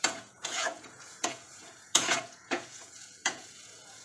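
Steel spatula scraping and stirring against the side of a metal kadai, in irregular strokes roughly every half second, as fish roe is fried down in a thick spiced onion-tomato masala. The strokes stop about three seconds in.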